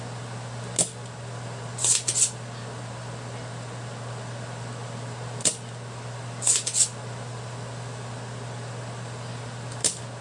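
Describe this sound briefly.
Spring-loaded desoldering pump working on the solder joints of an engine ECU circuit board.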